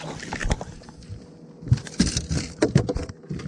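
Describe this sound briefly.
Knocks, thumps and rustling as a small bass is landed and unhooked in the boat, over a steady low hum.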